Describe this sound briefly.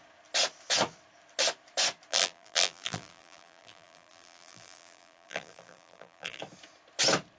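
Cordless drill-driver run in short bursts, driving screws into a cabinet door hinge. A fast run of about nine pulses, a pause with a few lighter ones.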